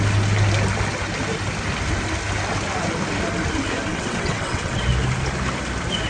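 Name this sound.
water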